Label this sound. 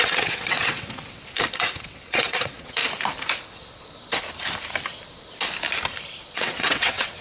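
hoe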